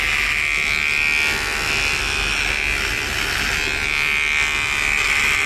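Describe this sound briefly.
Cordless electric hair clipper buzzing steadily as it trims beard stubble on the neck and jaw, its tone wavering slightly in loudness as the blade moves over the skin.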